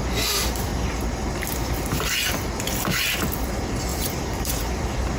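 Kitchen knife slicing raw chicken breast on a wooden cutting board: a few faint, short cutting strokes with soft, wet handling of the meat between them.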